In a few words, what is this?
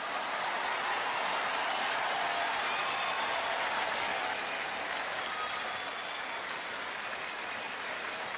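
applause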